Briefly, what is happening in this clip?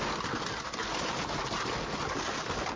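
Black plastic rubbish bags and loose rubbish rustling and crinkling as they are pulled about by hand, a steady crackling noise.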